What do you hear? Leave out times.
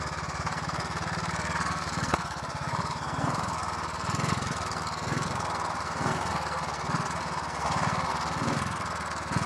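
Royal Enfield 500 Electra X's single-cylinder four-stroke engine running on the move during a warm-up ride, under steady wind and road noise.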